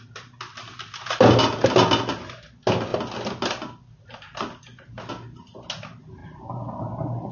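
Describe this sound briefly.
Kitchenware clinking and knocking as soup is served: a metal ladle and spoon against enamel bowls and a large aluminium pot and its lid, in scattered knocks.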